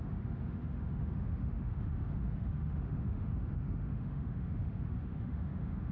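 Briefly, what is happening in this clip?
Road noise inside a car's cabin at freeway speed: a steady low rumble of tyres and engine.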